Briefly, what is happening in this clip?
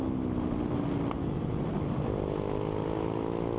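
Stomp 140 pitbike's single-cylinder four-stroke engine at racing revs, its pitch climbing hard through each gear and dropping away when the throttle is shut for corners, again and again, heard from on board.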